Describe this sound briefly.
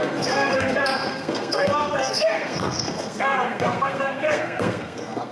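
Basketball game in a gym: the ball bouncing on the court floor, sneakers squeaking, and players and coaches calling out, all echoing in the hall.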